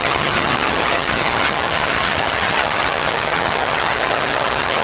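Steady rush of a spring-fed mountain stream flowing over rocks in a narrow gorge.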